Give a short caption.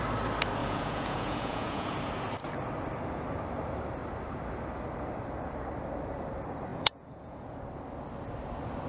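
Outdoor road traffic.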